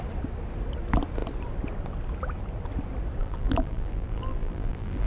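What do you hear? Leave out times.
Small ripples lapping and sloshing against a waterproof camera held at the water's surface. Scattered small ticks run throughout, with a few sharp knocks.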